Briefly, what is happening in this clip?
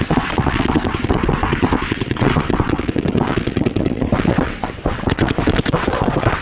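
Paintball markers firing rapid strings of shots, the nearest from a Planet Eclipse CS3 with the camera on its barrel.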